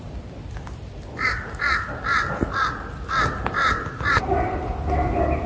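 A crow cawing in a quick run of about eight short calls over some three seconds, starting about a second in, followed near the end by a lower, drawn-out sound.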